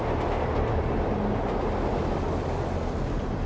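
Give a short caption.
An elevated train passing on its overhead track, a steady rumbling rush of wheels and cars.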